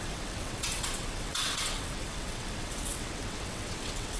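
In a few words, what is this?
computer mouse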